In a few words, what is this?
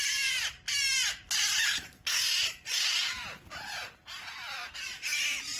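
magpie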